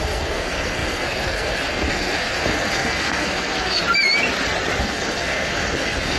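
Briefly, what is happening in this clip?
Shallow river water running steadily over stones and a small riffle.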